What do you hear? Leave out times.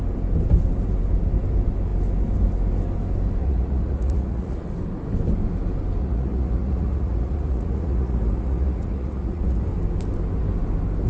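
Steady low rumble of an airliner cabin in motion: engine and airflow noise heard from inside, with a few faint ticks.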